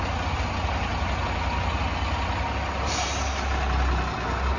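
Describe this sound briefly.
Diesel engine of a Tata tipper truck running steadily as it pulls in and manoeuvres at close range. Four short, sharp air-brake hisses are spread through the passage.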